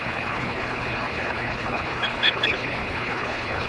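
Osprey giving a quick series of about four short, high-pitched chirps a little past two seconds in, over a steady background hiss.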